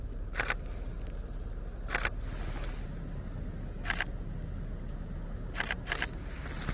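Camera shutter firing, about six separate shots spread a second or two apart, some heard as quick double clicks.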